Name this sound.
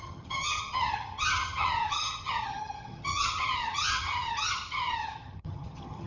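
squeaky toy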